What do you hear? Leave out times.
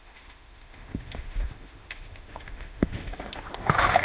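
Underwater sound of a freedive.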